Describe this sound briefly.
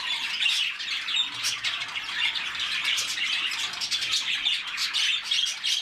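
A flock of budgerigars chattering together: many chirps and warbles overlapping without a break.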